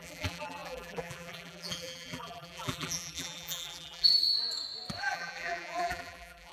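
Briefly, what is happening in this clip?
Basketball game in a gym: a ball bouncing on the hardwood floor among players' and spectators' shouts and chatter, echoing in the large hall.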